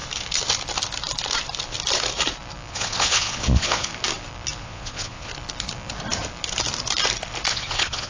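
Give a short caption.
Foil trading-card pack wrapper crinkling and tearing as gloved hands work it open: faint, irregular crackles.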